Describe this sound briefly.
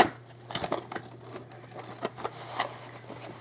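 Cardboard model box and clear plastic blister tray being handled: irregular clicks, taps and crinkles of card and plastic.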